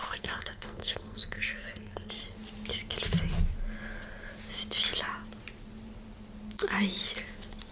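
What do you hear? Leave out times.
Soft whispering over light clicks and taps from a small plastic skincare container being handled.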